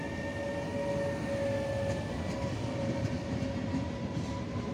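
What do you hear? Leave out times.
RegioJet's class 388 Bombardier TRAXX electric locomotive pulling a passenger train away.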